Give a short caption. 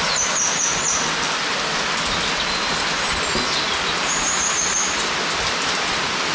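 Steady hiss of rain in a forest, with fine raindrop ticks. Small songbirds call over it.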